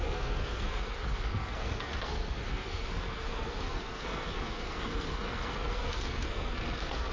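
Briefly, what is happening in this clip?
Wind rumbling over the microphone and road noise from a gravel bike being ridden at speed, with a faint steady hum and occasional small clicks and rattles from the bike.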